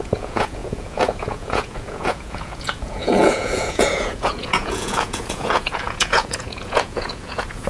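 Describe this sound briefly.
Close-up eating sounds: crisp crunching and wet chewing of cucumber bibimbap, in many irregular crunches.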